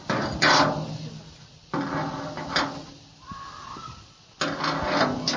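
A steel rod used as a key scraping and clicking in the keyhole of a steel door as it works a hidden lock mechanism, in several bursts of metallic rattling, the loudest about a second in and a dense run of clicks near the end.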